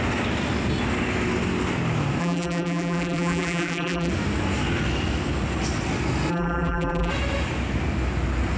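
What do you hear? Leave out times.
Road traffic running past: cars, motorbikes and buses.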